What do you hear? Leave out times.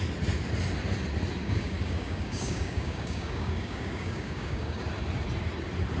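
Freight train of tank cars rolling past at a grade crossing.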